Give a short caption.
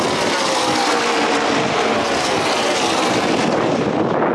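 Pack of NASCAR Xfinity Series stock cars racing past at full speed, their V8 engines a loud continuous drone. The engine pitches fall in repeated waves as cars go by.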